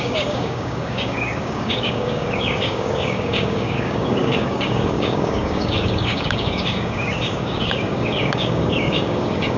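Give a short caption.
Small birds chirping throughout, many short high chirps, with four sharp clicks standing out.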